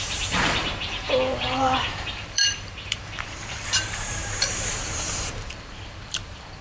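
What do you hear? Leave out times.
Metal spoons clinking against a ceramic bowl while eating.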